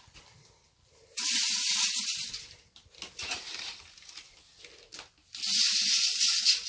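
Flax seed poured from a measuring cup into a metal bucket of grain, a hissing pour twice: once about one and a half seconds in and again near the end.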